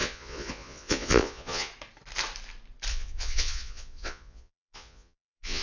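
An Upper Deck Trilogy hockey card box being torn open and its packs pulled out and handled: irregular crinkling, tearing and rustling of cardboard and wrappers, with a short pause about five seconds in.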